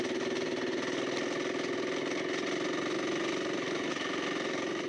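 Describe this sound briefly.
Motorcycle engine running steadily.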